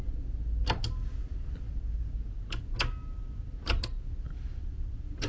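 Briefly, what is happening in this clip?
Push-button light switches on a wall panel clicking as they are pressed to switch the room lights, five presses, each a quick double click.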